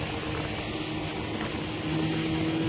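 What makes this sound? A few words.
boat motor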